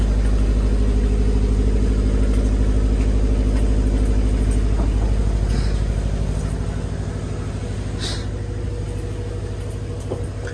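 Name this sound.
diesel engine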